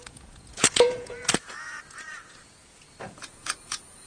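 Mostly quiet, with a few faint clinks and taps of a metal utensil against a pot.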